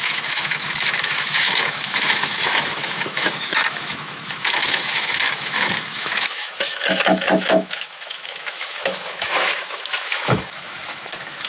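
Scattered knocks, taps and scrapes of bamboo poles being handled and worked against packed earth, with a quick run of four louder knocks a little past halfway.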